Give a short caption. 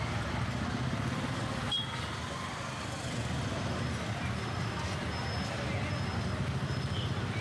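Street noise: many voices talking over a steady low hum of vehicle engines.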